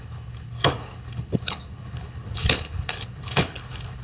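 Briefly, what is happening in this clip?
Hatchet chopping into a downed log.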